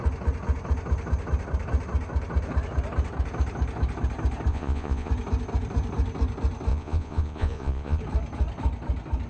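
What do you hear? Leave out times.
Lanz Bulldog tractor's single-cylinder two-stroke hot-bulb engine running at low revs, a steady, even beat of single firing strokes with no change in speed.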